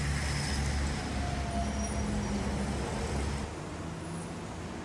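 Motor vehicle engine and road noise: a steady low rumble with hiss that drops away about three and a half seconds in.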